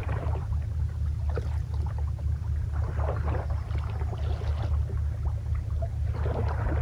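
Small waves of a calm sea lapping softly on the shore, swelling and fading every couple of seconds over a steady low drone.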